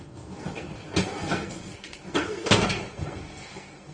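Small objects being handled: a few sharp knocks and clicks, the loudest almost three seconds in.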